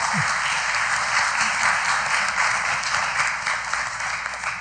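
An audience applauding, many hands clapping at once, fading out near the end.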